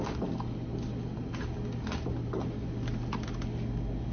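A series of light, irregular clicks and taps, about one or two a second, over a low steady hum, typical of kitchen utensils or containers being handled.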